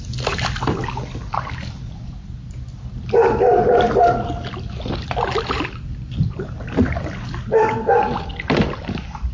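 A dog barking from the bank in two bouts about four seconds apart, its warning at a stranger passing by. A few sharp knocks fall between the bouts.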